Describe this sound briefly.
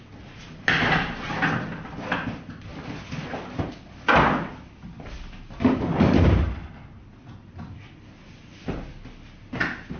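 Irregular knocks, thumps and rustling of someone packing: a duffel bag handled and set down on a wooden floor and clothes pulled out and stuffed in.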